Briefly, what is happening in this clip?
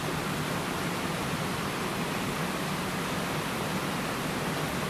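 Steady rushing of water flowing along a shallow stone-walled canal, an even hiss without breaks.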